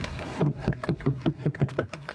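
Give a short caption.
A group of people clapping their hands in a quick, even rhythm, with voices among it.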